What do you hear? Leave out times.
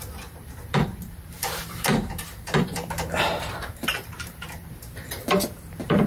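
Scattered, irregular clicks and knocks of hand tools and a long metal bar against engine parts during serpentine belt work.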